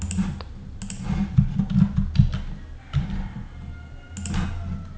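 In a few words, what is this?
computer mouse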